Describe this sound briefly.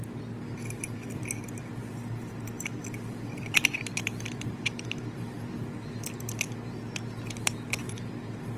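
Light clicks and metallic clinks of a vintage Craftsman electric drill's parts being handled: the field coil and its lead wires being fitted into the aluminium motor housing.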